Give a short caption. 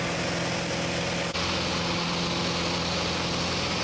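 Steady, loud drone of a high-wing light aircraft's engine and propeller in flight, with rushing wind noise over it.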